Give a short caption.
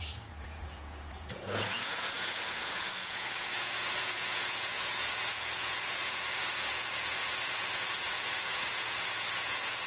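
Corded electric drill, rated 500 W and 2000 RPM, spinning a cardboard-housed RC truck rear axle with a locked differential through its driveshaft, with a steady loud whir of motor and gears.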